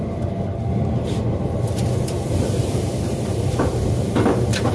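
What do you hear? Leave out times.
A wood chunk knocks down sharply onto the steel grate of a Weber SmokeFire pellet smoker.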